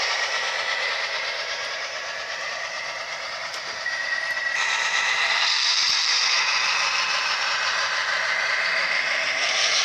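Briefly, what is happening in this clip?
MTH HO-scale model train running steadily along the layout track, with a continuous whir of motor and wheels.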